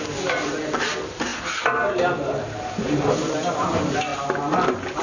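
Hot griddle sizzling while a metal spatula scrapes and tosses torn chapati pieces with masala, with sharp clicks of the spatula striking the griddle.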